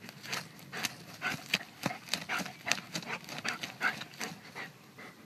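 Dog digging at a mole hole with its nose in the earth: a quick, irregular run of sniffs and scrapes of paws in soil, several a second, stopping about four and a half seconds in.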